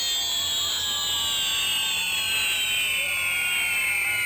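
Many firework whistles sounding together on a ground firework wheel, a shrill chorus of high tones whose pitch slowly falls throughout.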